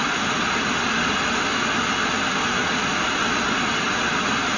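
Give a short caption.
Steady hiss of television static from a TV showing snow with no signal.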